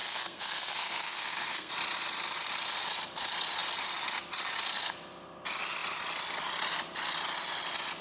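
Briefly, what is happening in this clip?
Compressed-air schutz gun with a screw-on bottle spraying textured bed-liner coating.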